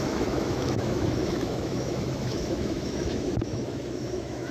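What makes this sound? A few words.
rushing water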